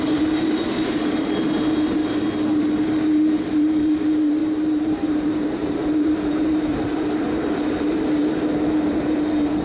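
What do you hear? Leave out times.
McDonnell Douglas MD-11 freighter's three jet engines running at low taxi thrust: a steady drone over a rushing noise.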